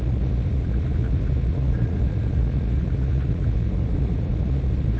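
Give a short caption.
Harsh noise recording: a loud, dense low rumble with a fast stuttering flutter running without a break.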